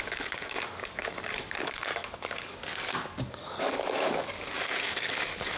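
Small clear plastic bags of printer-kit parts being handled, crinkling faintly with irregular crackles.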